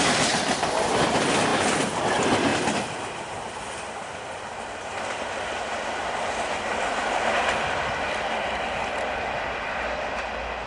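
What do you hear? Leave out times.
Diesel multiple unit passing close at speed.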